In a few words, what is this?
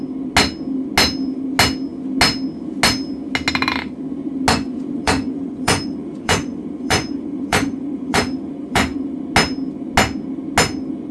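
hammer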